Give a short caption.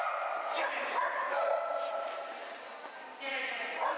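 Dogs barking and yipping almost without a break, with people's voices mixed in.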